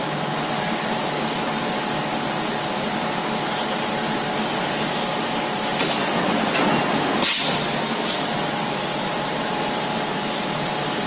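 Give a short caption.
A press brake and its robot cell running.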